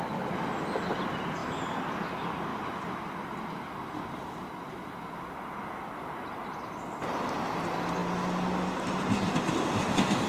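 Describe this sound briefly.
A London Underground Central Line 1992 stock train pulling out, its traction motors whining steadily higher in pitch as it gathers speed.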